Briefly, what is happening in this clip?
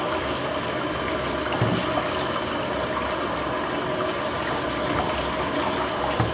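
Hot water running steadily from a bathtub spout and pouring over an aerosol can of spray wall texture held beneath it, with a few brief knocks.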